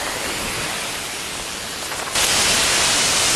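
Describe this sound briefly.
Steady hiss of fast-forwarded woodland ambience.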